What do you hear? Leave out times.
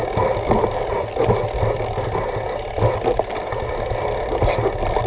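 Steady rushing noise of a mountain bike rolling fast along a dirt forest trail, heard from a camera carried on the ride, with scattered clicks and rattles from bumps.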